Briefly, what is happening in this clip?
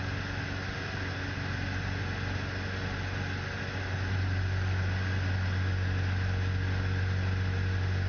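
Super Decathlon's four-cylinder Lycoming engine and propeller droning steadily in flight, heard inside the cockpit.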